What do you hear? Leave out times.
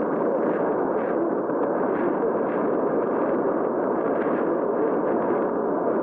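Shortwave receiver tuned to 4990 kHz producing dense hiss and static, with only a weak signal buried in the noise.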